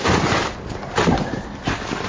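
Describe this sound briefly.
Footsteps with brush rustling along an overgrown trail: about five uneven, scuffing steps, each a short noisy crunch.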